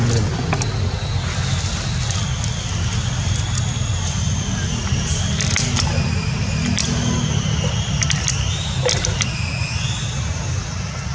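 Outdoor ambience: a steady low rumble, scattered sharp clicks, and faint, thin, high wavering calls from about three and a half seconds in.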